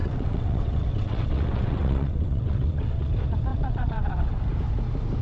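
Paramotor engine and propeller running, a steady loud drone mixed with wind noise on the microphone while the wing is swung through a banking swoop.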